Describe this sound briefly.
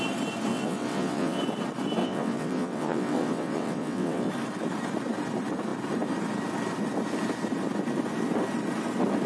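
Motorcycle ride heard from the bike: steady engine and road noise mixed with wind rushing over the microphone, as traffic passes.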